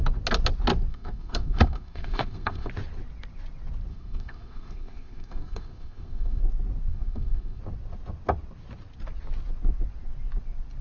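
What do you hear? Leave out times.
Clicking and knocking of kayak outfitting parts being handled and fitted inside the boat.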